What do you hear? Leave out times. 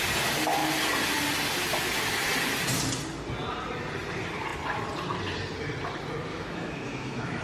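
Kitchen tap running into a bowl as pearl millet is rinsed, the water swirled and tipped out.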